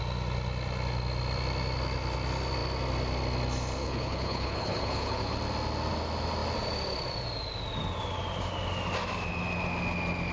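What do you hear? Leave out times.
An M35 deuce-and-a-half military truck's turbocharged engine running as the truck drives up a dirt trail toward the listener. It is a deep rumble with a steady high whine, both growing louder as it nears.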